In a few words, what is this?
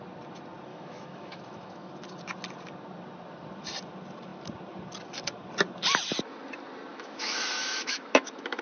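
cordless drill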